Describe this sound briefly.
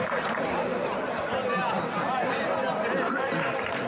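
Indistinct voices of spectators and players calling out around an outdoor football pitch, with a few short sharp knocks in between.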